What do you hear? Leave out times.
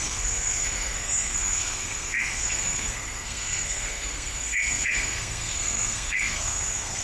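Insects trilling steadily at a high pitch.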